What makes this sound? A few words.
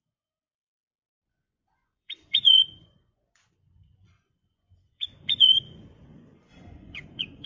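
bulbul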